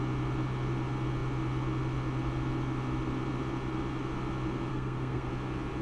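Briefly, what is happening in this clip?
Cabin noise of a Boeing 757-200 climbing after takeoff, heard from a window seat beside the engine: a steady jet-engine drone with a low hum and several higher steady tones over a hiss.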